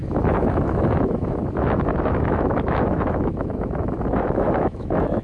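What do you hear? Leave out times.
Wind buffeting the microphone in loud, uneven gusts over the rushing water of a shallow river.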